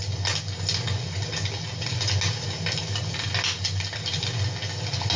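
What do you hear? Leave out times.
Fire crackling in a fireplace: a steady run of irregular sharp snaps and pops over a low, even rumble.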